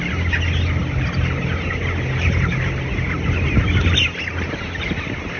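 A big flock of three-week-old broiler chickens cheeping and calling all over, above a steady low hum from the shed's large exhaust fans. A brief louder burst comes about three and a half seconds in, after which the hum drops.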